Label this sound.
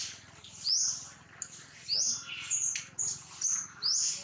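bird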